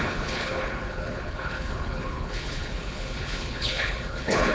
Section, Língyún Rd, Wugu District, New Taipei City - Industrial Zone
The factory mechanical operation of the sound and traffic noise, Binaural recordings